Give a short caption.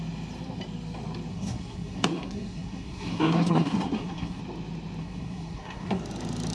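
Volvo crawler excavator's diesel engine running steadily while its bucket scrapes and shoves loose stones along the dirt.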